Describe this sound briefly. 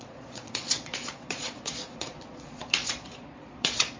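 Tarot cards being shuffled by hand.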